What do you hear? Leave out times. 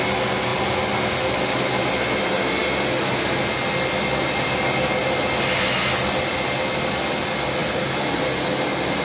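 Milling machine spindle drilling steel with an 8.5 mm Guhring solid-carbide drill at 4000 rpm and 0.2 mm per rev feed, under flood coolant.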